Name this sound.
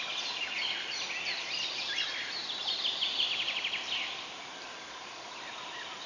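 songbird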